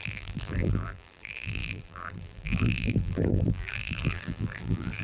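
A frog calling over and over, short pulsed calls a little more than a second apart, with a few low thuds, the loudest a little past the middle.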